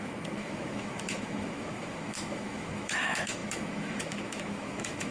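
Light clicks and a short scrape of model parts as a tail elevator is pushed into its slot in the fuselage of a 1:200 Airbus A380 model: scattered single clicks, with a quick cluster of clicks and scraping about two and a half seconds in. The part is stiff and hard to push in. A steady low hum runs underneath.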